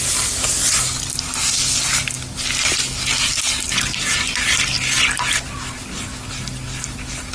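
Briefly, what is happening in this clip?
Silicone spatula stirring and scraping butter, sugar and chopped dark chocolate around a glass bowl set over a pan as they melt.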